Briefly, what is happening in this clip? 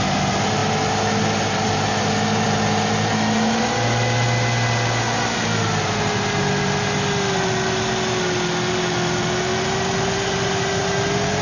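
Fiat 1100's 1100 cc four-stroke carbureted engine held at raised revs, its pitch slowly rising and falling, while water is fed down the carburettor barrel to steam carbon out of the combustion chambers.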